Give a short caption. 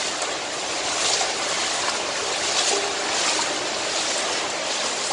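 Steady rush of flowing water inside a concrete culvert tunnel, with occasional footsteps on the wet floor.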